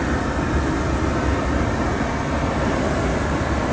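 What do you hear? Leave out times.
Steady rush of air past the canopy, heard inside the cockpit of a Twin Astir two-seat glider in flight, with a low rumble underneath.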